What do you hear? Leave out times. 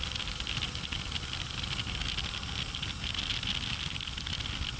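Yamaha Ténéré 700's parallel-twin engine running on the move, under a steady rush of wind over the microphone.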